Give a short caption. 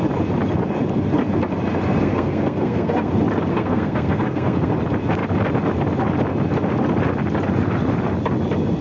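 Steady loud roar of a truck-mounted borewell drilling rig and its air-compressor truck running, as compressed air blows struck water out of the bore, with wind buffeting the microphone.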